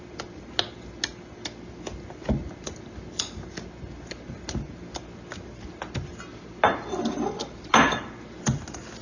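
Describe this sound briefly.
Light, irregular clicks and taps as fingertips poke holes into soft sweet-potato dough and knock the stainless steel bowl beneath it.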